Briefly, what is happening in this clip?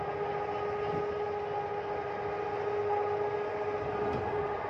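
Rescue boat davit winch motor running.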